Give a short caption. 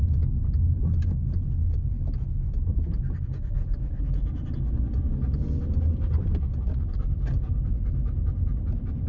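Golden retriever panting inside a moving car, over the steady low rumble of engine and road noise in the cabin.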